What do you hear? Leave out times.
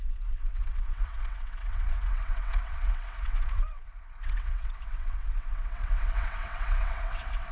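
Wind buffeting a helmet-mounted action camera on a fast mountain-bike descent, a steady heavy rumble, with the bike's tyres rattling over a dirt and gravel trail in waves that swell and fade.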